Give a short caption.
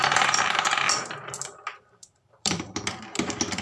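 Marbles rolling round a plywood spiral marble-run track: a steady rolling rumble that swells in waves as several marbles run at once.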